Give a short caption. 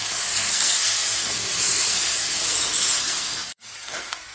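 Food frying in hot oil in a pan.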